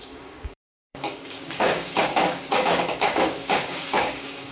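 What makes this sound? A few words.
kitchenware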